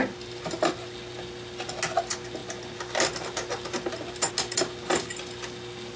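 Light, irregular clicks and taps of a bare copper ground wire being bent by hand and hooked onto the green ground screw of a switch/outlet combination device, over a faint steady hum.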